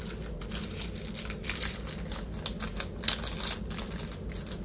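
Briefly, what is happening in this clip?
Clear plastic sleeve crinkling as hands handle a sticker sheet and fold the wrapper: a string of light, irregular crackles.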